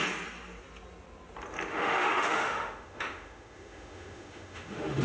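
Metal bracelet links settling with a clink on the wooden workbench, then a wooden jeweller's bench drawer sliding with a scraping rush about two seconds in. A short click follows, and there is a heavy knock near the end.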